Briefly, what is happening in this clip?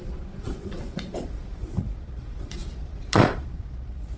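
Mahjong tiles clacking as they are drawn, set down and discarded on the table.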